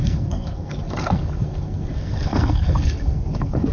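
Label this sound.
fish splashing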